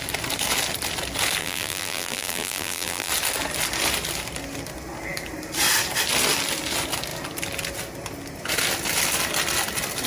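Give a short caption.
Water heating toward the boil in a stainless steel pot, a steady crackling hiss of forming bubbles.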